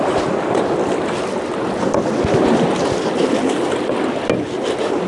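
Four sharp knocks as a bolo knife chops the heads off mackerel on the pier's wooden edge, over a steady wash of wind and water.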